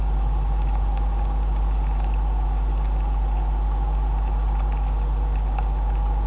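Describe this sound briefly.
Beavers chewing and crunching seed and grain, heard as faint, irregular small clicks over a steady low hum.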